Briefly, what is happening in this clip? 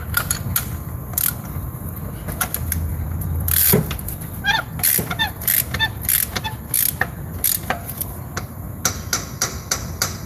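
Socket ratchet wrench clicking in short irregular clicks, with a few metal clinks, as a spark plug is turned in the cylinder head's plug well.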